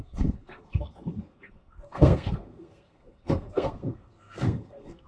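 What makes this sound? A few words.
water splashing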